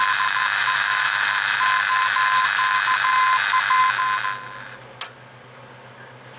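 Morse code tone keyed on and off over a hiss of band noise from an RBM-1 Soviet military valve radio set. About four and a half seconds in, the tone and hiss fall away as a control is turned, then a single sharp click, leaving a low steady hum.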